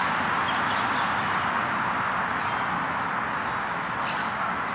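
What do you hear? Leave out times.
Steady outdoor background hiss with a few faint, short bird chirps now and then.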